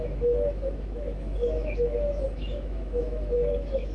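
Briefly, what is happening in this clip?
Doves cooing in a continuous run of short low notes, with small birds chirping higher up now and then.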